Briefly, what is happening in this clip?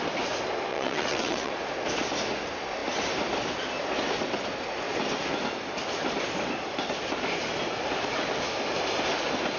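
A long container freight train running past close by: a steady loud rumble of the wagons with irregular clatter of the wheels over the rail joints.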